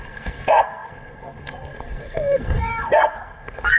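A dog barking from the shore: two sharp barks, about a second in and again about three seconds in, with a few softer, shorter calls between them.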